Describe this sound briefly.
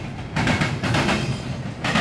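Norfolk Southern double-stack intermodal freight train passing close by.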